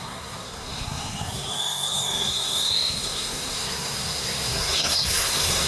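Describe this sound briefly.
Blade Fusion 360 electric RC helicopter spooling up.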